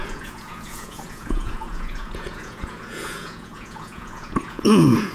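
A man's short, loud, breathy vocal exhales, each falling in pitch: one at the start and one about four and a half seconds in, with a quieter breath between them. He is reacting to the burn of a superhot 7 Pot Douglah pepper.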